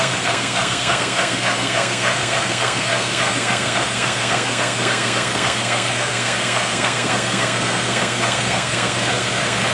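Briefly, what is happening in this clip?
Miele W3033 front-loading washing machine spinning, its drum turning at speed.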